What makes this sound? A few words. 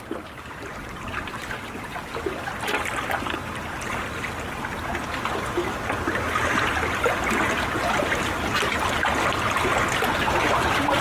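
aquarium water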